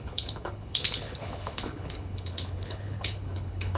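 Split plastic wire loom being worked over a bundle of wires by hand: faint, irregular small clicks and crackles of the plastic tubing, with sharper clicks about a second in and near the end.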